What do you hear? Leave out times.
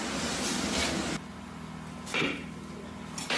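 Commercial combi oven running with a steady fan hum.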